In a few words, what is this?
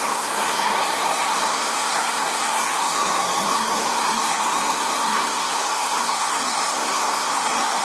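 hair dryer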